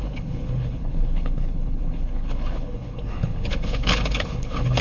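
Steady low hum of a car idling, heard inside its cabin, with crackling and rustling of a cardboard burger box and paper wrapper being handled while someone eats, busiest in the last second and a half.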